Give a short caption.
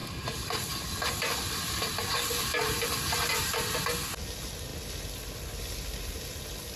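A metal spoon scraping and clinking against a steel cooking pot as food is stirred over a wood fire, in two spells of clatter with a steady sizzling hiss between them.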